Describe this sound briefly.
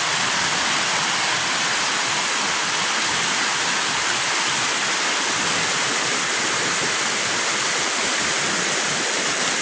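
A creek in flood stage after days of rain: fast floodwater rushing and churning around tree trunks, a steady, even rush of water.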